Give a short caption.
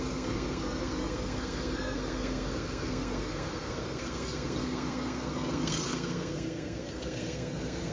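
Heavy diesel engines of asphalt-paving machinery running steadily: a continuous low rumble with a steady hum.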